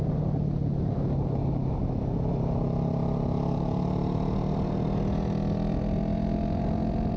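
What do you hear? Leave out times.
Kawasaki Vulcan 500's parallel-twin engine through fishtail exhaust tips fitted with homemade silencers, heard from the rider's seat while accelerating through the gears.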